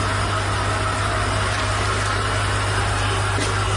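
Steady low electrical hum with a light hiss, broken by two faint ticks.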